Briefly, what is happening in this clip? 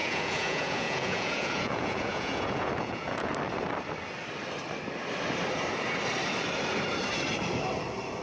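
Freight train of hopper wagons passing close by behind its locomotive, with a steady loud rolling rumble, wheel clatter and squealing from the wheels.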